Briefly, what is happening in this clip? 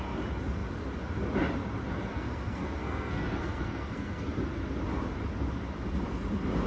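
Keikyu 1000 series train running, heard inside the car. Over a steady wheel-on-rail rumble.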